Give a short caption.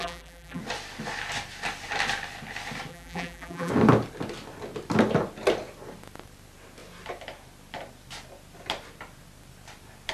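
Kitchen clatter: scattered clinks, knocks and scrapes of crockery and utensils being handled at a counter, irregular and of varying strength.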